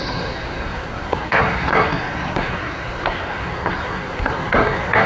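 Table tennis balls clicking during backspin-serve practice: a bat striking the ball and celluloid balls bouncing on the table and the wooden floor, in a string of sharp ticks at uneven intervals.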